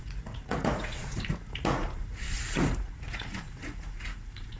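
Oil deep-frying half-moon pastries in a stainless steel pot: steady bubbling and crackling, with a few sharp pops.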